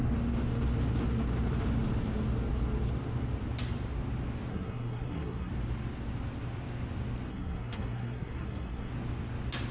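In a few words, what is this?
ratchet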